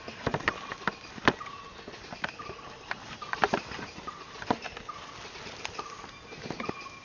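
Dry leaf litter and twigs crackling and snapping in irregular clicks as someone moves through forest undergrowth. Behind it, a short, slightly falling call repeats about once a second over a faint steady high whine.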